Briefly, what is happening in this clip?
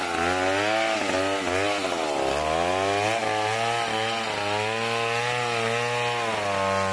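Stihl gasoline chainsaw ticking over at low speed.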